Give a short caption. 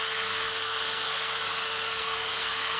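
Electric router running with a steady whine, its pitch sagging and recovering each time the bit bites into the wood.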